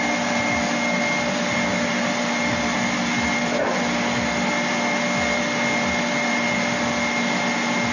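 Electric stand mixer running with its balloon whisk, beating egg yolks and hot sugar syrup while the mixture cools to room temperature. It is a steady motor hum, with one brief louder sound about three and a half seconds in, and the hum drops lower near the end.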